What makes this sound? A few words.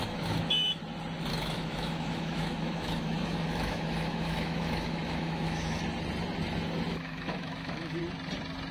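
diesel engine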